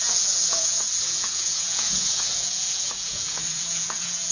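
Butter sizzling as it melts in a hot pan, ready for sautéing: a steady high hiss with scattered small crackles.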